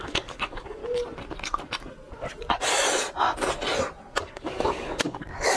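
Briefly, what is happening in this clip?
Close-miked wet eating sounds of sea snails in chili sauce being sucked from their shells and chewed: quick lip smacks and clicks throughout.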